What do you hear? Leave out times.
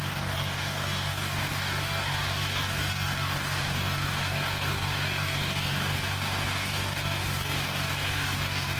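Tractor engine running steadily close by at low revs.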